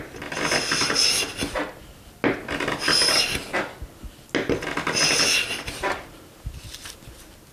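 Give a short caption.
A Harbor Freight No. 33 bench plane making three passes along a maple board. Each pass starts with a sharp tap as the plane lands on the wood.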